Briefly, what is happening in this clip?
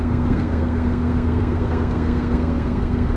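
Motorcycle engine running at steady motorway cruising speed, with wind and road noise over the microphone.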